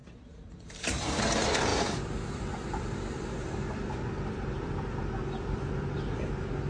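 A sudden loud rush of noise about half a second in, which settles into a steady mechanical hum with a low drone, like an engine or motor running.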